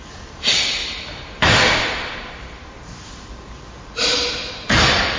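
A child's karate techniques in a kata, sounding as four sharp hits in two pairs about a second apart, each echoing in a large hall. Likely the uniform snapping and a forceful breath or foot landing with each block and punch.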